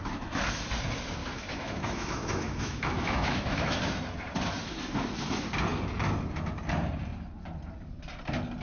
Sound effects > Objects / House appliances
Junkyard Foley and FX Percs (Metal, Clanks, Scrapes, Bangs, Scrap, and Machines) 206
Bash, dumpster, Robotic, waste